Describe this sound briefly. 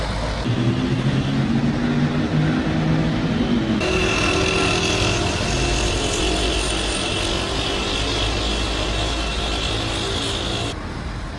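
Road traffic: vehicle engines and tyre noise, in several segments that change abruptly from one to the next.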